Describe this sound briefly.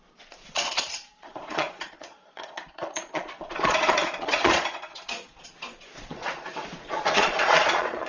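Electric Eel Model C drain machine running steadily.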